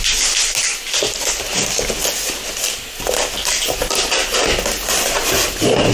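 Cardboard box and foam packaging being handled: scattered rustles, scrapes and light knocks as the insert is pulled out and the box is lifted and turned, with a longer scrape about five and a half seconds in.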